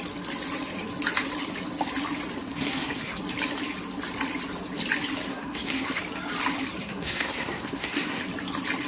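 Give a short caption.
Electrolux Turbo AquaJet LTA15 washing machine running its AquaJet water jets during the rinse, spraying recirculated water onto the laundry: continuous splashing and pouring water over a steady low hum, with frequent small splashes.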